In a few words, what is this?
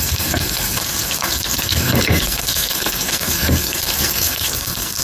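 frying food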